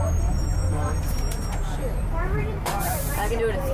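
Steady low engine rumble inside a moving school bus, under indistinct chatter of other passengers. About two and a half seconds in there is a sharp click followed by a brief hiss.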